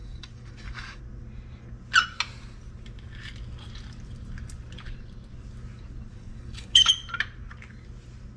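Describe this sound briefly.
Handheld lemon squeezer pressing lemon halves: a few short squeaks and soft clicks as it is squeezed.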